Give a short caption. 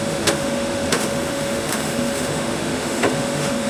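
Large tractor's engine running steadily, heard from inside the cab, with a constant whine held over the engine and a few sharp clicks and knocks.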